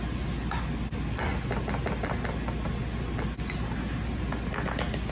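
Serving utensils clicking and knocking against pans and a glass plate as food is dished up: a few light clicks and one sharper knock about one and a half seconds in, over a steady low hum.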